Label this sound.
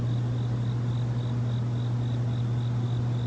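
insect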